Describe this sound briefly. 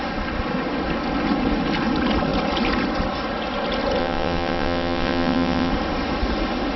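Shallow seawater sloshing and swirling around wading legs while a long-handled titanium sand scoop is dug and lifted through the water.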